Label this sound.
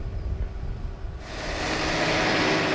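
tractor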